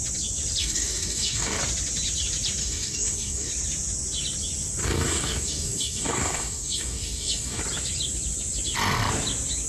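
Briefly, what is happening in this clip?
Outdoor ambience.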